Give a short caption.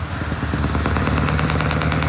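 Loud-piped Scania V8 diesel truck engine running at road speed.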